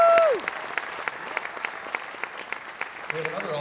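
Audience applauding, with a loud, held "woo" cheer at the start that falls away after about half a second.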